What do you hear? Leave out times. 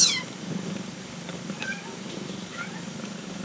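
Two-week-old F1 Savannah kittens purring faintly and steadily.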